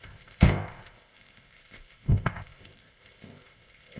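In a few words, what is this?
thud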